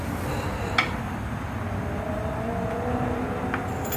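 Hydraulic floor jack being lowered: faint steady noise, with a sharp click about a second in and a lighter click near the end.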